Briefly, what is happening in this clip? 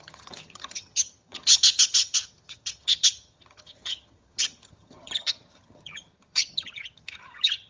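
Pet budgerigars chirping and squawking in quick, high, short calls.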